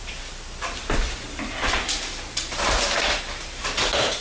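A person moving about a small room: about five irregular knocks and clunks with some shuffling, the loudest near the end.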